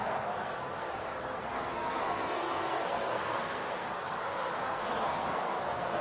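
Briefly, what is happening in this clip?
Steady freeway traffic noise that swells and eases a few times as vehicles pass.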